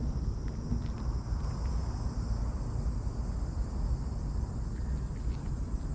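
Outdoor ambience: a steady high insect chirring with a steady low rumble underneath, and a few faint ticks scattered through.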